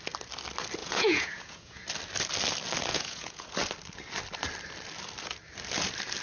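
Clear plastic bag crinkling and rustling as a plush toy is handled inside it, in uneven spells of sharp crackles.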